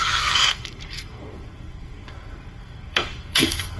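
Metal-on-metal clatter from BMW S54 engine teardown work. A short scraping rattle comes at the start, then two sharp clanks a little past three seconds in, the second ringing briefly, as a metal part drops and bounces.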